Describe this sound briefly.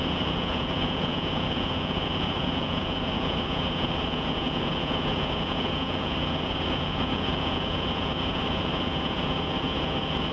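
Offshore survey vessel's engines and machinery droning steadily as it passes close by, a constant high whine over a low hum.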